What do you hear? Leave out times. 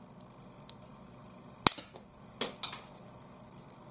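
A clear plastic pen being bent and broken by hand.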